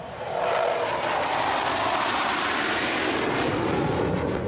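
Loud jet noise from an AMX attack jet's Rolls-Royce Spey turbofan on a low pass. It swells about a second in, and a whine in it falls in pitch as the jet goes by.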